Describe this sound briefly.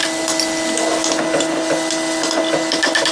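Woodworking tool noise: a steady machine hum under many rapid, irregular taps and clicks.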